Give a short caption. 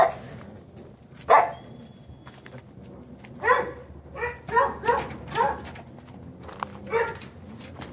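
Dogs barking in short clusters of several barks.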